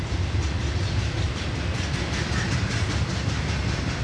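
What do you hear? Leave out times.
Double-stack intermodal freight train's well cars rolling past: a steady low rumble of steel wheels on rail, with rapid clicking from the wheels over the rail and a few brief high-pitched wheel squeals.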